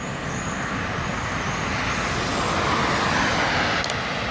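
Freight train of tank wagons hauled by a locomotive approaching: a steady rumble of engine and wheels on the rails that grows louder to about three seconds in. A faint, high wavering whine sounds in the first half, and a few sharp clicks come near the end.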